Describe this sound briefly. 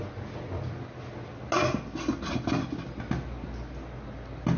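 Stainless steel lid set down on a steel mixing bowl to cover it.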